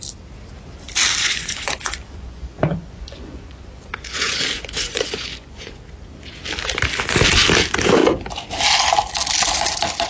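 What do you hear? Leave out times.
Small plastic novelty containers handled and opened over a slime tray.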